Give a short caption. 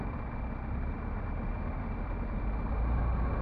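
Komatsu hydraulic excavator's diesel engine running steadily at low throttle as the machine swings and lowers its boom and bucket.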